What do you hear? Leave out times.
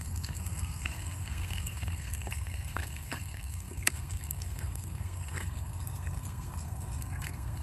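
Meatballs sizzling in a small metal frying pan over a campfire.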